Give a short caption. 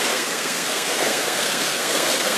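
Steady rushing noise, like ocean surf or hiss, with only slight slow swells in level.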